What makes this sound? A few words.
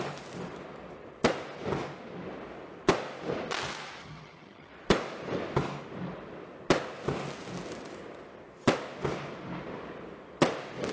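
fireworks cake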